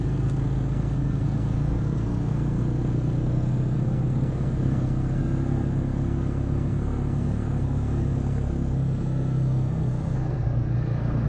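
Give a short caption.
ATV engine running steadily at trail-riding speed, its pitch rising and falling a little with the throttle.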